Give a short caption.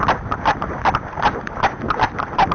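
Hooves of two horses, a black Friesian and a chestnut Arabian, clip-clopping on a tarmac lane.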